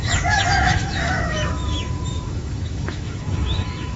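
A rooster crowing once, a single long call of a little over a second, with small birds chirping.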